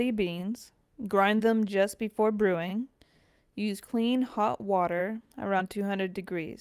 Speech > Solo speech
How to Make the Perfect Cup of Coffee
A quick and easy voiceover guide for brewing the perfect cup of coffee. Perfect for lifestyle content, tutorials, or casual videos. Script: "Start with fresh, quality beans. Grind them just before brewing. Use clean, hot water — around 200 degrees. Brew for 4 minutes. Sip and enjoy perfection."
BrewTips, CoffeeLovers, CoffeeTime, HowTo, LifeSkills, PublicGuide, VoiceOver